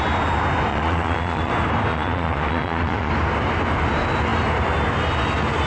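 Electric RC aerobatic planes flying overhead, among them a Dynam Sbach 342 with its 3220-size 600 kV brushless motor: a steady motor-and-propeller whine with faint small shifts in pitch, over a steady low rumble.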